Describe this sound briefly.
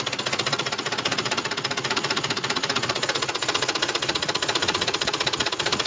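2005 Ford F-150's 5.4-litre V8 idling with a rapid, steady knocking. The owner says the knock comes only at idle or very low RPM, goes away when accelerating, and has made the engine stall at idle.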